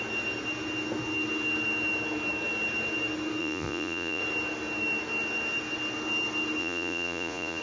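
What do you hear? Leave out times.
Dyson DC01 upright vacuum cleaner running on plush carpet with a steady motor whine.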